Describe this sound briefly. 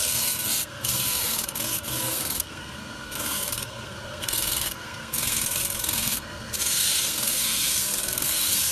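Motor-driven sanding drum grinding the edge of a layered sandal sole: a loud abrasive hiss that comes and goes as the sole is pressed on and eased off, over the steady hum of the spinning drum.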